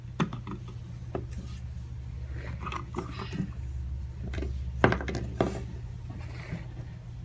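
Plastic toy figures and a plastic toy car being handled on a wooden tabletop: a few light clicks and taps, one about half a second in and two more past the middle, with faint scraping between them, over a low steady hum.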